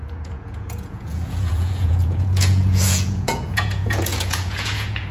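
Thin plastic window tint film crackling and rustling as it is handled and pressed against glass, with a flurry of small crinkles from about a second in, over a steady low hum.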